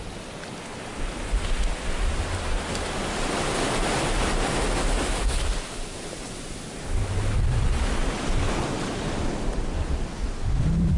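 Rushing, surf-like noise that swells and fades, with deep low rumbles every few seconds.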